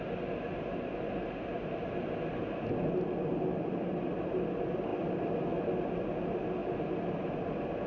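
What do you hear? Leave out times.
A road vehicle driving at a steady speed.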